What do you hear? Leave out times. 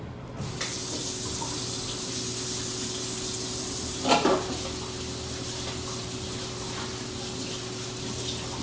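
Kitchen faucet running into the sink.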